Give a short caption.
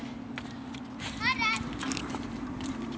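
Children playing.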